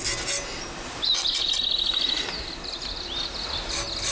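A spatula scraping and smearing clay paste along a katana blade in soft rubbing strokes, laying on the clay coat for hardening. From about a second in, a high, fast trilling call sounds over it, loudest for its first second and fading over the next two.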